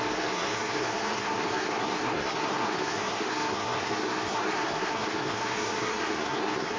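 1000 mm automatic knife grinding machine running steadily: an even mechanical hum with a couple of held whining tones over a steady rushing noise.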